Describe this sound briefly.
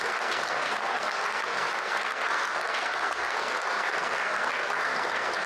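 Audience applauding, a steady dense clapping that starts suddenly and keeps up without a break.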